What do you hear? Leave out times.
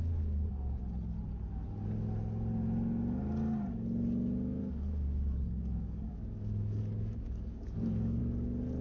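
Third-gen Pontiac Firebird's engine driven hard through an autocross course, its pitch repeatedly climbing and dropping as the throttle comes on and off between corners.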